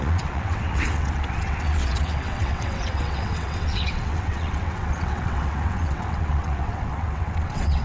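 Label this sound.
chicken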